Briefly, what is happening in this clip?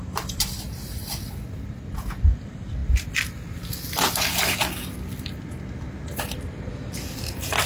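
Scattered wet taps, slaps and rustles as a live milkfish is handled and set down on a net bag, over a faint steady hum.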